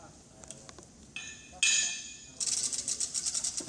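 Steel parts and tools clinking against each other with short metallic rings, twice, then a fast run of rattling clicks for about a second near the end.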